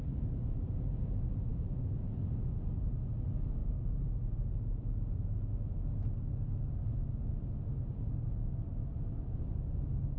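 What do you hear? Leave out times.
Steady low drone of a Dodge Ram 1500's 5.7 Hemi V8 and tyre and road roar, heard inside the cab while the truck cruises on a motorway and slowly loses speed.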